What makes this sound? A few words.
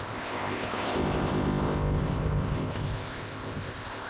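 ocean waves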